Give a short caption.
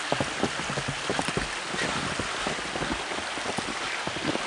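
Footsteps crunching in snow in two bouts of walking, over a steady rushing hiss.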